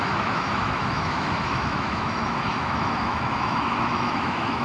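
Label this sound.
ambient noise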